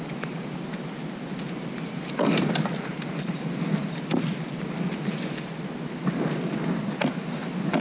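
Rummaging through a cardboard box of discarded items, with a clatter of objects about two and a half seconds in and a few sharp clicks later. A beaded necklace with a metal steer-skull pendant jangles lightly as it is lifted out.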